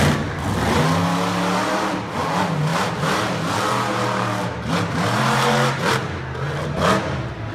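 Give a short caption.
Monster truck engine revving hard over and over.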